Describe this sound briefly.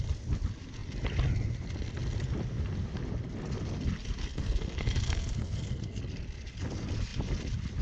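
Wind buffeting the microphone of a fast-moving cross-country mountain bike, with its tyres rolling through dry fallen leaves and short clicks and knocks from the bike jolting over the trail.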